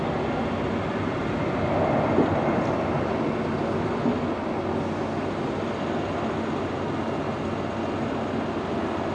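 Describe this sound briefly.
Twin-engine narrow-body jet airliner climbing away after take-off.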